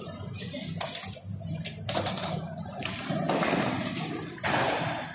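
Urethane skateboard wheels rolling over a smooth tiled floor with a steady rushing hiss that swells about two-thirds of the way through, broken by several sharp clacks of boards hitting the ground.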